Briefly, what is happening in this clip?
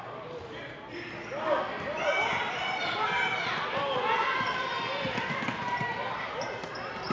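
Basketball bouncing on a hardwood gym floor during a youth game, with spectators' and players' voices echoing in the gym throughout.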